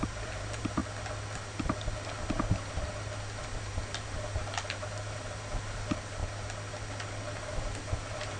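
Computer mouse clicking at irregular intervals, over a steady low hum.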